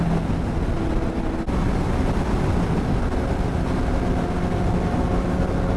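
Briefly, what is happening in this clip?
Kawasaki Z800's inline-four engine running at highway speed, heard from on the bike with wind rushing over the microphone.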